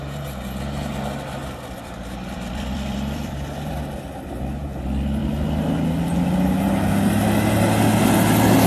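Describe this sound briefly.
Diesel engines of snow-clearing machines running under load.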